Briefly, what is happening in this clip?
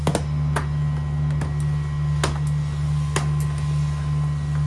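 Steady low hum with a handful of short, sharp clicks and taps as plastic interior trim and wiring are handled.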